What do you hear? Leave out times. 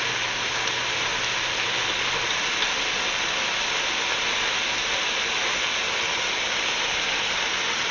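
Chopped onions and bell peppers sizzling steadily in hot olive oil in an enamelled cast-iron pot, with a few faint knocks now and then.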